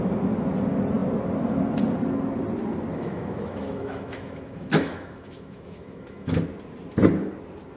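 Wind and a low steady hum on a ship's open deck, fading away in the first half as the doorway is passed; then three sharp door clunks, the last two close together.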